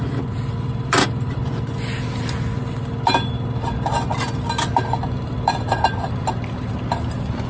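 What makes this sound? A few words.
pot stand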